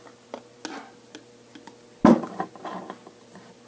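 Light clicks and taps of a tin can being worked at to open it, with one sharp metallic knock a little past halfway.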